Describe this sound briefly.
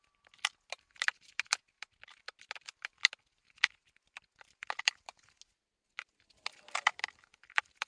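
Old cloth-bound hardcover books being picked up, slid and set down on stacks on a wooden table. The result is a run of irregular knocks and taps that come in quick clusters with short pauses between them.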